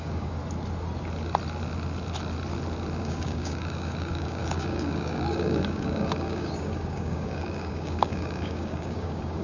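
Cats chewing and eating wet cat food, faint scattered small clicks and smacks, over a steady low background rumble.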